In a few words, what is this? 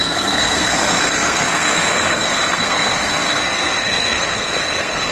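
roller coaster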